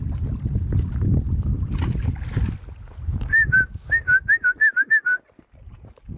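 Wind rumbling on the microphone, then a person whistling a quick run of about nine short notes that alternate between two pitches, a whistle to call the dogs.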